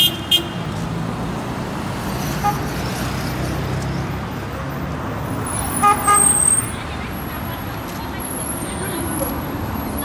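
Busy town street traffic with cars passing, and a vehicle horn tooting in a quick run of about five short beeps right at the start. A second, longer pitched honk sounds about six seconds in.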